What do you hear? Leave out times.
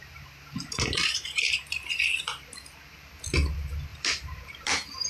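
Plastic Blu-ray cases being handled: a case snapped open and shut and cases clacking against each other as one is put back into a row. The sound is a series of sharp clicks, snaps and short clattery bursts at irregular intervals.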